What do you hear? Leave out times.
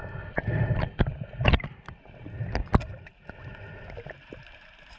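Seawater sloshing and gurgling in irregular surges, with scattered sharp clicks and knocks.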